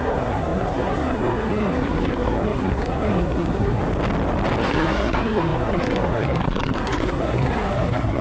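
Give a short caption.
Wind rushing over the microphone of a moving motorcycle, loud and steady, with the bike's road and running noise beneath.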